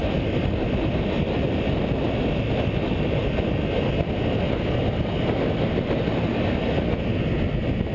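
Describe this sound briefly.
Honda CBR250R single-cylinder motorcycle riding at steady speed, heard as a loud, steady rush of wind over the mounted microphone mixed with engine and road noise.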